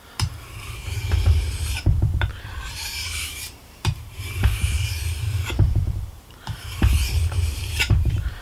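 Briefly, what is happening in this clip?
Steel knife blade being pushed across the 1000-grit face of a white corundum whetstone.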